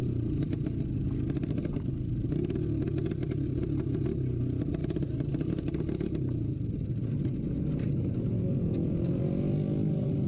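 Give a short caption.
Racing kart's engine running close to the microphone at moderate revs.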